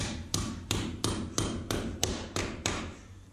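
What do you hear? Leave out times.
Cordless hammer drill boring into a concrete ceiling to make holes for wall plugs that will hold a ventilation distribution box.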